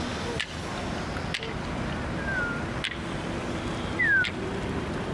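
Four single sharp handclaps spaced irregularly about a second apart, with two short falling chirps between the later ones, over a steady low background rumble.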